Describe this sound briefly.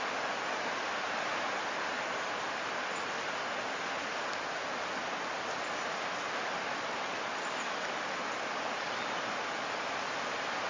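Steady rushing noise of the flooded Vltava river's fast brown water, with a few faint high chirps now and then.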